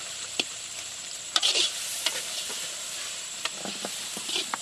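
Onion-tomato masala frying in oil in an iron kadai, sizzling steadily, while a metal ladle stirs it with scattered scrapes and clinks against the pan. The sizzle spurts louder briefly a couple of times as ground red chilli paste drops in.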